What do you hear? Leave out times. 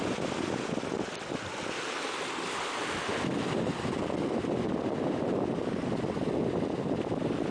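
Small waves washing onto a pebble beach.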